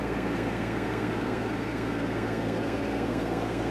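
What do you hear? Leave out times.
Farm machinery engines running steadily: a loader at the silage pit and a tractor-driven vertical TMR mixer wagon. The sound comes in several clips joined by abrupt cuts, and the last part is noticeably quieter.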